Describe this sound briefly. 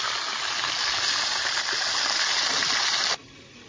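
Pieces of fish head frying in hot oil in an iron wok.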